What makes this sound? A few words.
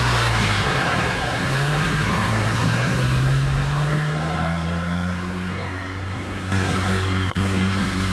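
vehicle engine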